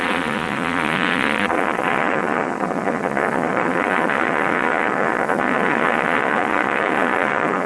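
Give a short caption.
Steady drone of the Hercules gunship's Allison T56 turboprop engines heard inside the fuselage, a hum of several tones under a rushing noise.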